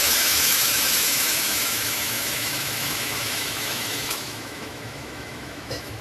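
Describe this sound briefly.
Half a cup of water poured onto sugar in a hot frying pan, hissing and sizzling.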